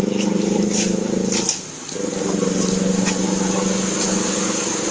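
A steady low drone like a motor running, which drops away briefly about two seconds in and then resumes, with a few light clicks over it.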